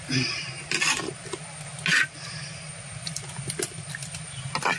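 A ladle stirring fish curry in an earthen clay pot and scooping fish pieces. Its bowl knocks sharply against the clay about six times, with soft scraping and stirring between the knocks.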